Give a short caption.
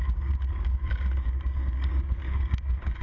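Wind buffeting the microphone of a camera on a descending mountain bike's handlebars: a steady low rumble, with dense rattling and clicking from the bike jolting over a rough dirt trail.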